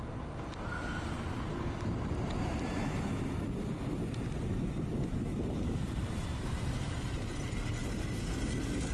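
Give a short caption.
Tram running past close by on snow-covered street tracks, over steady traffic noise.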